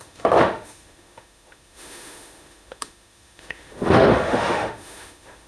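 A metal rotary table with a chuck on it is handled and tipped up onto its side on a wooden workbench. There are a few faint metal clicks, then a loud scraping knock about four seconds in.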